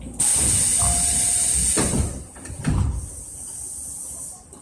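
Compressed air vents from the stopped electric train with a loud hiss that starts suddenly and lasts about two seconds. Two dull thuds follow about a second apart, then a quieter hiss that fades near the end.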